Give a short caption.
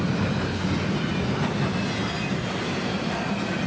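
Double-stack container freight train passing at close range: a loud, steady rumble of steel wheels rolling over the rails as the well cars go by.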